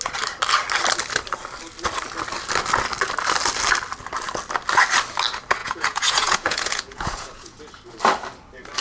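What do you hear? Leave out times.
Plastic shrink wrap and a foil wrapper on a baseball card box being torn open and crumpled by hand. It is an irregular crinkling.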